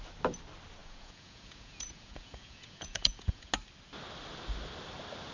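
Metallic clicks and clinks of a Smith & Wesson Model 327 revolver being unloaded and reloaded: the cylinder, ejector rod and moon clip handled by hand. There is one click about half a second in, and a quick run of sharper clicks about three seconds in.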